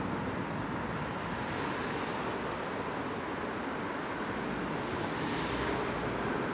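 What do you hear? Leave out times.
Steady city street traffic noise.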